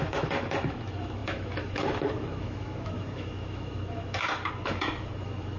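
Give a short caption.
Light clicks and knocks of the hand mixer's metal beaters and a metal utensil against a plastic mixing bowl, in three quick clusters.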